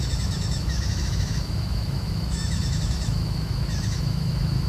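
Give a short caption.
Forest ambience.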